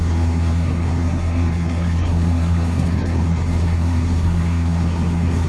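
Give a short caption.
A boat's engine running steadily: a low, even hum that holds the same pitch and level throughout.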